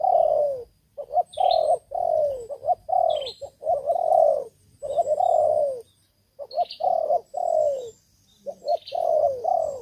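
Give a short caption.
Spotted doves cooing in a near-continuous run of short, falling coos, grouped in phrases of three to five notes with brief pauses. Small birds chirp faintly in the background.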